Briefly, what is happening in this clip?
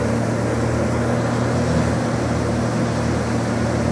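Tractor-driven wheat thresher running steadily while wheat sheaves are fed into it: a continuous, even mechanical drone with a constant low hum.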